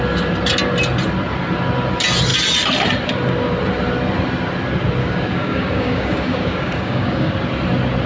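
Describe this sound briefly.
Steady hum of running machinery with a fixed pitch.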